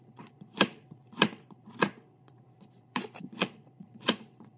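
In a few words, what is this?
knife chopping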